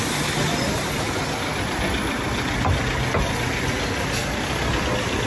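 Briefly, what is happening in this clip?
Street traffic: a steady low rumble of vehicle engines.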